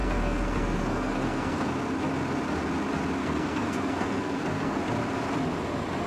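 Diesel engine of a loaded HOWO three-axle dump truck running as the truck moves slowly. Its deep rumble eases off about one and a half seconds in.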